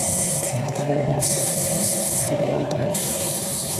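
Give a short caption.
Spray paint hissing out in many short bursts over a steady low hum.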